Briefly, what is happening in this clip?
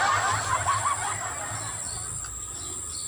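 Birds chirping over quiet rural background noise.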